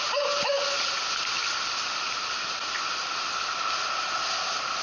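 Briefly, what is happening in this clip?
Beagles giving tongue while running a rabbit's scent.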